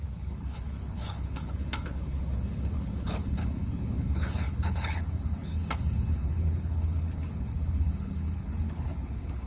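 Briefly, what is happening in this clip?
A Grass Buster deck scraper scrapes caked grass clippings off the underside of a mower deck around a blade spindle.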